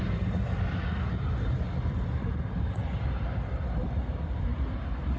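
Embraer Phenom 300 business jet's twin turbofan engines running on the runway, heard as a steady rumble with a hiss above it.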